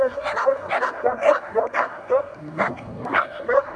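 A dog barking over and over in short, high, yelping barks, about three a second without a break.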